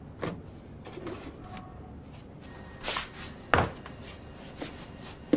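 Baker handling a large block of bread dough at a wooden workbench: a few scattered soft knocks and thumps, the loudest about three and a half seconds in.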